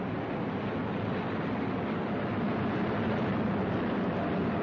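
Steady drone of an Avro Lancaster four-engined bomber's engines in flight, growing slightly louder.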